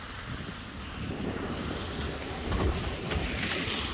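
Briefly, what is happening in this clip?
Cars driving past close by on a rain-soaked road, their tyres hissing on the wet surface in two swells, with wind rumbling on the microphone.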